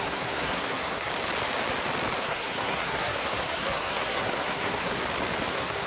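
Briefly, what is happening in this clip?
Ultrasonic cleaner tank running with a French horn in the bath: a loud, steady hiss from the cleaning solution that never breaks.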